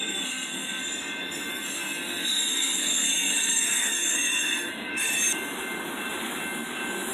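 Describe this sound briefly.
Freight train of covered hopper cars rolling past a grade crossing.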